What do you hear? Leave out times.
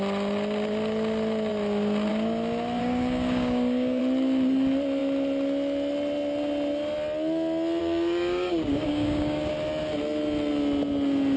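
Honda CBR1000RR sport bike's inline-four engine running on track, heard from the bike itself.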